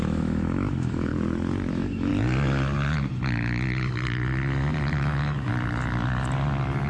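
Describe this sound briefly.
Husqvarna FE501 dirt bike's single-cylinder four-stroke engine running loudly.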